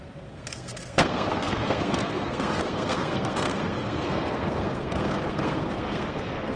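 Implosion of a multi-storey building. A few sharp cracks are followed about a second in by a loud blast from the demolition charges. A long, steady rumble of the structure collapsing then runs on, full of cracking and crashing.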